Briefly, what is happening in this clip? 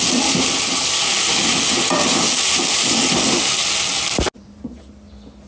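Sliced potatoes sizzling in hot oil in a wok as they are stirred and turned with a metal spatula.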